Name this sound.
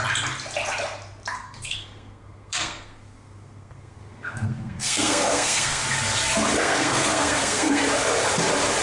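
safety razor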